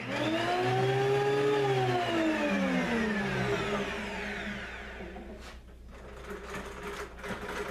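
Delta 22-590 benchtop thickness planer motor switched on with no board in it, spinning up at once, running for about two seconds, then switched off and winding down with a falling whine over about three seconds. Near the end there is light clicking and rattling as the depth-adjustment crank is turned.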